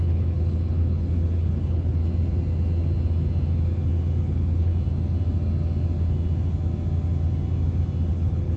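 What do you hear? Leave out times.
Steady cabin noise inside an Embraer 190 airliner: the drone of its GE CF34 turbofan engines and the rush of airflow, a deep even hum with a faint steady tone above it.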